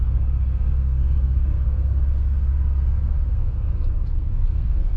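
Hino truck's diesel engine running on the move, heard from inside the cab as a steady low rumble with road noise.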